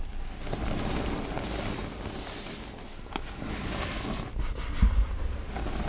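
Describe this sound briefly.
Hands squeezing and crushing clumps of packed baking soda, a continuous soft crunching and crackling that swells and fades with each squeeze as the clumps break apart.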